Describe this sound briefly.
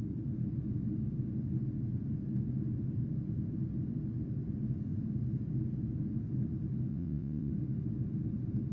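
Jet airliner cabin noise in flight, heard from a window seat: a steady, loud low rumble with a faint steady hum above it.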